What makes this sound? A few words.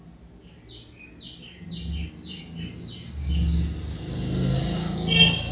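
pouring water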